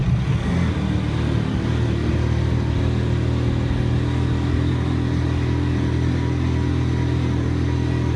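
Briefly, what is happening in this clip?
Motorcycle engine of a tricycle (a motorcycle with a passenger sidecar) running, heard from inside the sidecar.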